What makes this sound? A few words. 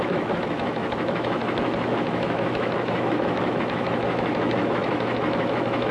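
decoding machine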